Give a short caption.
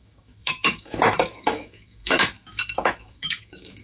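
Metal spoon and chopsticks clinking and knocking against ceramic bowls and plates.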